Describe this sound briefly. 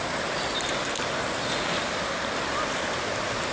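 Shallow mountain river flowing steadily over a stony bed, an even water noise.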